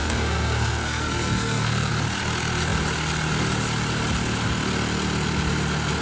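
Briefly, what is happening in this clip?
An engine running steadily, with a low hum and an even hiss.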